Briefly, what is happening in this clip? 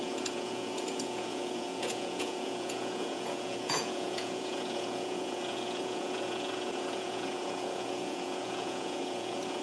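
Metal lathe running steadily with a constant hum from its motor and spindle, not yet cutting.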